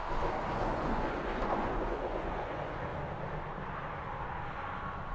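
Steady motor-vehicle noise: a continuous low rumble with a hiss over it and a faint steady tone near the end.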